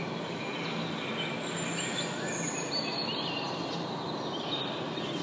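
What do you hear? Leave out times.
Many birds chirping and calling at once, short overlapping chirps and whistles over a steady background hum, like a busy aviary.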